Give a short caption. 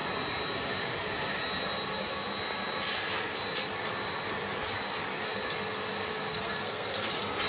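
Bosch BGS21X320 bagless canister vacuum cleaner running steadily with a high motor whine, suction at a crevice nozzle working over a suitcase's fabric lining.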